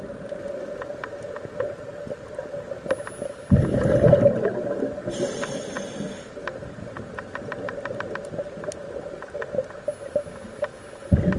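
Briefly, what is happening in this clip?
Scuba diver's regulator breathing heard underwater.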